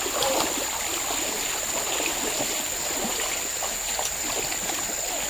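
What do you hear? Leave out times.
Fast-flowing river water rushing steadily, the river swollen by a flash flood after heavy rain.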